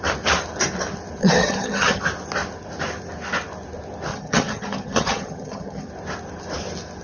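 Kitten scrabbling and pouncing around a fabric play tunnel on a rug: irregular light rustles, taps and scratches, with one louder knock about one and a half seconds in.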